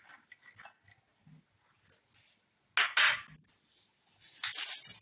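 Glass kitchenware clinking: faint ticks as pomegranate seeds drop into curd in a glass bowl, then a sharp clink about two and a half seconds in and a shorter rattling clink near the end as small glass bowls are handled.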